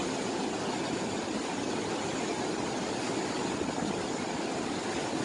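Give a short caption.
Steady rushing of a broad curtain of water falling from the edge of a road bridge into a canal.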